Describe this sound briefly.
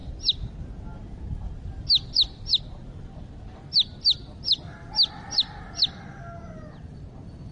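Young country chicken (nattu koli) chicks peeping.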